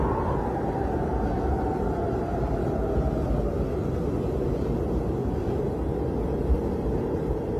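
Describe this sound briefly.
Blizzard wind blasting against a phone microphone: a loud, steady deep rumble, with a faint whistling howl that slowly rises and falls.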